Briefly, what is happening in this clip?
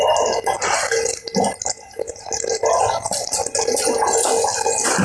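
Chicken curry bubbling at a simmer in an aluminium pressure cooker pan on a gas stove: a soft, irregular bubbling and popping.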